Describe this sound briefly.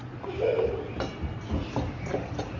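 Metal spoon scraping and clinking against a metal bowl while stirring grated coconut and jaggery together.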